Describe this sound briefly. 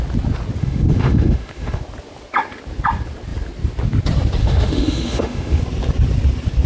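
Footsteps and handling of a handheld camera while walking on a paved road, heard as irregular low thuds and rumble.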